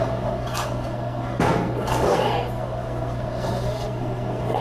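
Metal cookware and utensils clanking a few times, with the sharpest knock about one and a half seconds in, over a steady low hum.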